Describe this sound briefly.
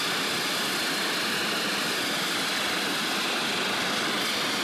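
NLB Spin Jet rotary surface cleaner blasting ultra-high-pressure water (40,000 psi) from its spinning nozzles onto a floor, making a loud, steady jet hiss.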